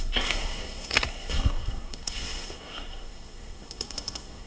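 Computer keyboard keys and mouse buttons clicking: scattered single clicks, then a quick run of several clicks about four seconds in, as Blender hotkeys are pressed.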